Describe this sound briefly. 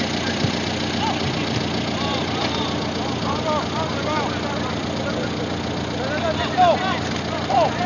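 Voices calling and shouting across an outdoor football pitch.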